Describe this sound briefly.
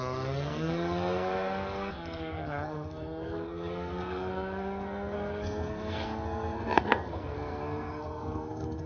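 Drag-racing car's engine accelerating hard down the strip.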